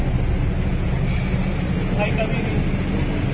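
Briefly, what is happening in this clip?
Steady low engine and road rumble inside a sleeper bus cabin.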